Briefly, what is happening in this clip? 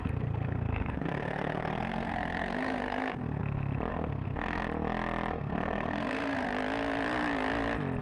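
Suzuki DR-Z400S single-cylinder four-stroke dirt bike engine, big-bored to 440 and breathing through a full Yoshimura off-road exhaust, revving hard and dropping back again and again as it is ridden through the gears, with scattered short knocks.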